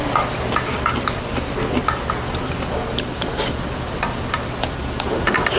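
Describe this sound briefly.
Scattered light clicks and clinks of a spoon and chopsticks against bowls and plates while eating.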